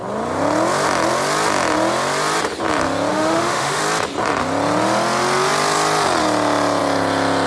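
Dodge Challenger's Hemi V8 revving up and down repeatedly during a burnout, its rear tyres spinning on the asphalt. There are two short breaks in the sound around two and a half and four and a half seconds in. Later the revs hold steady for a couple of seconds before climbing again near the end.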